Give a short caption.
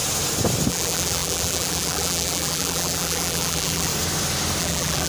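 Multicrop thresher (mini combine) running steadily while threshing soybeans.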